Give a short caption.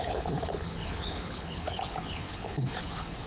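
A long-haired dachshund nosing and mouthing a rubber ball in the grass, making a few short, irregular noises with its nose and mouth.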